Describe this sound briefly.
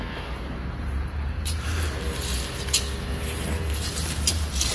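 Light metallic rattling and clicking of a toy doll's stroller with a thin metal frame and small plastic wheels, pushed over paving slabs, over a steady low rumble.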